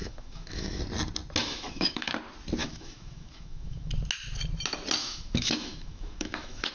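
Glass being scored with a hand-held wheel glass cutter, a scratching stroke about a second in, then a series of sharp clicks and taps as glass pieces and the cutter are handled and set down on the wooden work table.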